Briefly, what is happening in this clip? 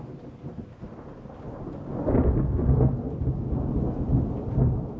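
Rain falling steadily.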